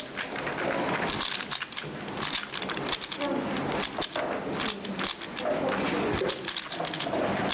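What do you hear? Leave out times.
Plastic 3x3x3 speedcube being turned rapidly by hand, a continuous run of quick clicks and clacks from the layers snapping round.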